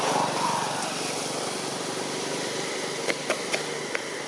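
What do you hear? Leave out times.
A small engine running steadily in the background.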